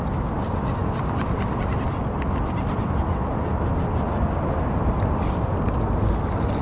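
Wind noise on the microphone: a steady low rumble, with faint scattered ticks over it.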